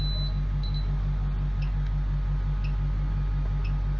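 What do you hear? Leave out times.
Veterinary MLS laser therapy unit running during treatment: a steady low hum that pulses rapidly.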